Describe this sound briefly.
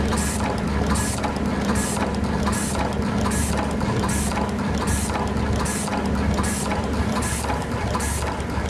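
Automatic wire cutting, stripping, twisting and crimping machine running through its cycle.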